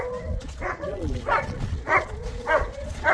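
A dog barking over and over in short, sharp barks, about five in the last three seconds.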